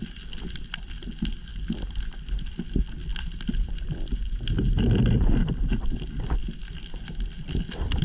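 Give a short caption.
Underwater reef sound picked up by a diver's submerged camera: a constant crackle of small clicks over a low rumble of moving water.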